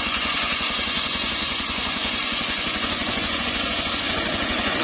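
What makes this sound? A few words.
circular sawmill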